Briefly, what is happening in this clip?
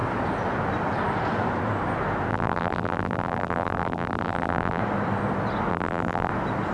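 Boeing 777 jet airliner passing on approach with its landing gear down.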